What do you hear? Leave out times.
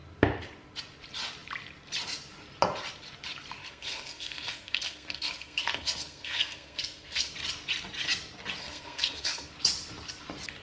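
A whisk beating milk into a thick flour-and-butter roux in a non-stick pan, with quick, steady scraping and clattering strokes against the pan's base and sides.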